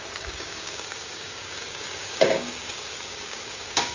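Pot of chicken and vegetables in cream sizzling on the hob as grated cheese is tipped in from a plastic bowl. Two sharp knocks come about a second and a half apart, the second near the end.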